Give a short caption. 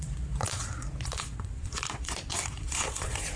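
Foil trading-card booster pack crinkling and crackling as it is handled and worked open by hand.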